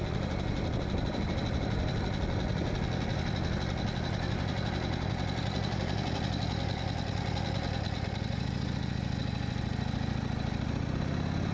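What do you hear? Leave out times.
1985 Harley-Davidson Sportster 1000 Ironhead's V-twin engine running under way at speed, under a steady rush of wind and road noise.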